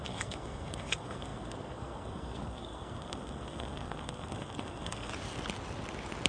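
Small birch-bark tinder flame catching in a larch fire lay, crackling faintly, with a few sharp snaps and clicks of sticks and bark being handled; the loudest single snap comes near the end.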